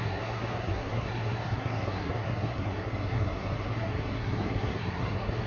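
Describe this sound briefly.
Jet airliner engines running: a steady low drone under a broad roar.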